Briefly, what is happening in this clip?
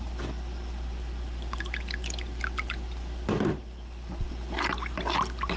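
Metal spoon stirring a cornstarch, water and soy sauce slurry in a plastic bowl: liquid sloshing with frequent irregular clinks and scrapes of the spoon against the bowl and a few louder knocks. A steady low hum runs underneath.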